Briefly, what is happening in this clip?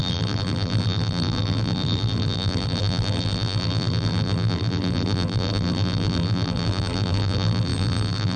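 Tricycle's motorcycle engine running steadily, heard from inside the sidecar.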